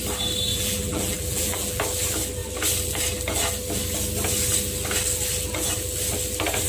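Wooden spatula stirring and scraping chopped banana, grated coconut and fresh-added country sugar around a nonstick frying pan, with small repeated clicks and a light sizzle from the hot pan. The sugar and cardamom are being mixed through the fried banana and coconut.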